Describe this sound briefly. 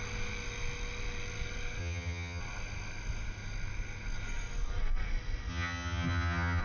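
Gaui X3 electric RC helicopter in flight: a steady high motor-and-rotor whine whose pitch wavers and bends as it manoeuvres, over a low rumble.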